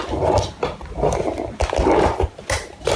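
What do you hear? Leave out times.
Handling noise from a camera and tripod being moved about: a run of sharp knocks and clicks with rustling between them.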